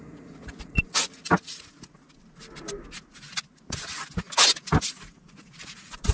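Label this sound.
handling noise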